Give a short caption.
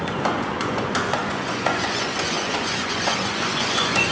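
Outdoor ambience.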